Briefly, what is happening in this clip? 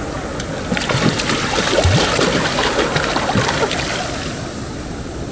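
Shallow river water splashing and sloshing around a person's legs and a small dog being moved through it, over the steady rush of the stream.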